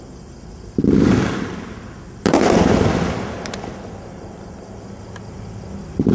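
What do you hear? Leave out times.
500-gram consumer fireworks cake firing two shots.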